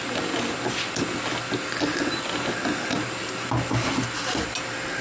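Scattered small metal clicks and knocks from a three-jaw lathe chuck worked by hand, its chuck key turning the pinion and scroll while a jaw is pushed in to catch the scroll thread; the sharpest knock comes about three and a half seconds in.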